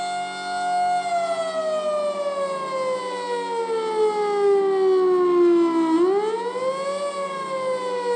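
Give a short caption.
Federal Signal Thunderbolt 1000 single-phase siren with blower running loud.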